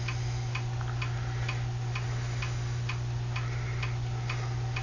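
Rapid, even mechanical ticking, about three ticks a second, over a steady low hum.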